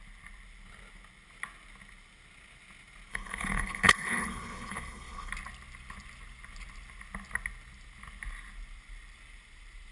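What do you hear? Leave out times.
Jeep Cherokee XJ engine running at low speed as it crawls down a rocky ledge, with tyres crunching over loose rock and scattered knocks.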